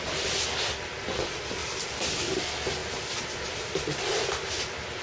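Knife cutting open a large cardboard box, with cardboard and packing tape scraping and rustling in irregular strokes. The loudest stroke comes about two seconds in.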